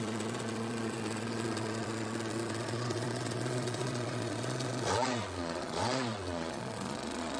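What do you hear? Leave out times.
38cc two-stroke grass-trimmer engine with a homemade sheet-metal expansion chamber, running in a homemade RC catamaran boat. It runs steadily, broken by several short revs that rise and drop back.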